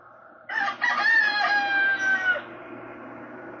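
A rooster crows once, starting about a second in: a single drawn-out call of about two seconds that falls slightly at the end. A steady low hum runs beneath it.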